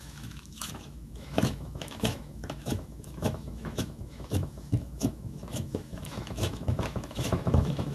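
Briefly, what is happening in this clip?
Glossy grey-blue slime being squeezed, folded and pressed flat by hand on a wooden table, giving off a stream of irregular sticky clicks and pops as it squishes and pulls off the fingers.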